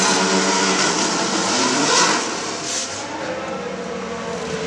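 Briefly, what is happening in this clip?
Formula One car's 1.6-litre turbocharged V6 engine running steadily at low revs.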